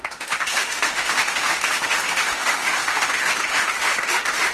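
Audience applauding, many hands clapping in a dense, steady patter that starts at once and keeps up.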